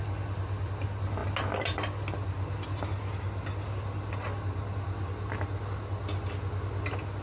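A steel slotted spoon clinks and scrapes against a metal kadhai (wok) as fried cookies are lifted out of the oil, in scattered clicks with the loudest cluster about one and a half seconds in. A steady low hum runs underneath.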